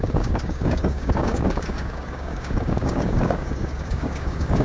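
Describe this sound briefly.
A vehicle driving on a rough dirt road, heard from inside the cab with the side window open: a steady low rumble with constant rattles and knocks from the bumpy surface, and wind on the microphone.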